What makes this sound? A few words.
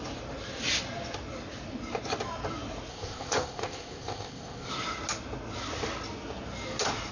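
TV frame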